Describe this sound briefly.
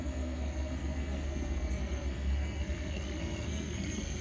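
Road traffic of pickups, cars and diesel trucks passing slowly, with a steady low engine rumble.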